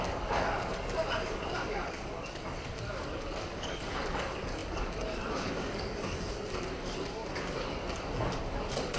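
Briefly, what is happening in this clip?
Sounds of an amateur boxing bout in a hall: the boxers' feet stepping and shuffling on the ring canvas with occasional knocks of gloves landing, over voices calling out in the hall.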